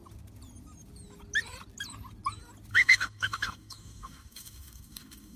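Puppy whining and yipping in a quick string of high, squeaky cries, loudest about one and a half to three and a half seconds in, as it strains on its leash with excitement.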